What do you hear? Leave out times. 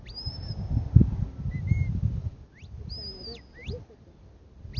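Sheepdog handler's whistle commands: a series of about seven short, shrill whistled notes, some rising, some falling, the last a longer held note.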